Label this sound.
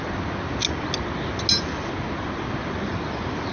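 cookware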